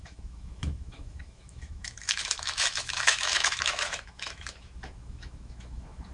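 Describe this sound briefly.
Foil wrapper of a trading card pack crinkling and tearing as it is opened by hand.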